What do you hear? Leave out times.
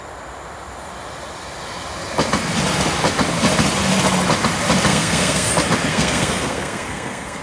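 London Midland electric multiple unit passing close by: a building rumble.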